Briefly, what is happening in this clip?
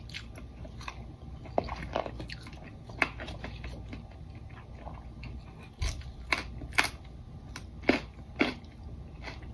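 Steamed crab being eaten by hand: chewing, with many irregular sharp cracks and clicks as the shell is broken and picked apart.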